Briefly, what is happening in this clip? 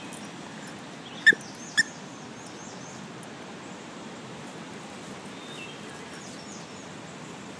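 A Gordon Setter mouthing squeaky rubber balls on grass.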